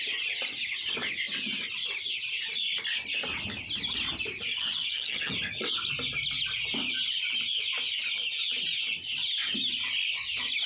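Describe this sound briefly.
A large flock of 27-day-old Sonali chicks peeping and cheeping without a break, many high calls overlapping into one dense chorus.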